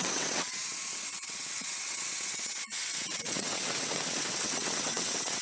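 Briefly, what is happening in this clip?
Angle grinder with a thin cut-off disc cutting slots into the steel of an axe head held in a vise.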